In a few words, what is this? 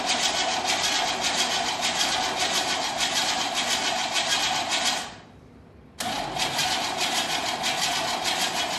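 engine starter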